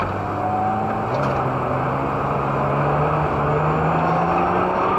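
1992 BMW 320 (E36) 2.0-litre straight-six engine pulling steadily in gear, heard from inside the cabin, its note slowly rising as the car speeds up. Two sharp clicks sound right at the start.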